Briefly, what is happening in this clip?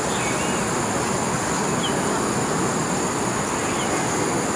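Outdoor ambience: insects droning steadily at a high pitch, with a few faint short chirps.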